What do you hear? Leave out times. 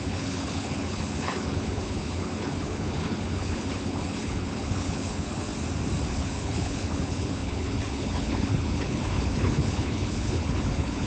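Diesel engines of hydraulic excavators running steadily at work, with a few faint knocks.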